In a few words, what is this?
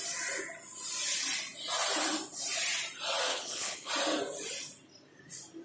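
chalk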